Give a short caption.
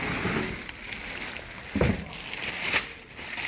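Foam packing, cardboard and plastic wrap being handled as a boxed plasma cutter is pulled out.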